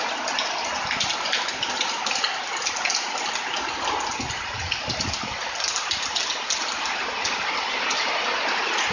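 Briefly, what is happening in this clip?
Heavy thunderstorm rain pouring steadily, with many sharp ticks of drops striking nearby surfaces.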